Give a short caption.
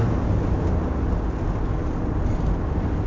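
AMC 150 2.5-litre four-cylinder engine with a Weber 38/38 carburetor, running hard with a strong, steady note.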